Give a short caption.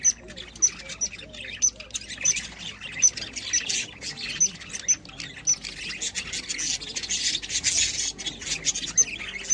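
A flock of budgerigars chattering in an aviary: continuous rapid chirps and squawks that swell louder in stretches.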